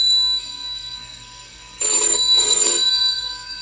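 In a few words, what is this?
telephone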